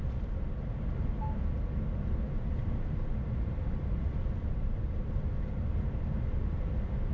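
Scania S500 tractor unit's 13-litre inline-six diesel and tyres droning steadily while the truck cruises on the highway.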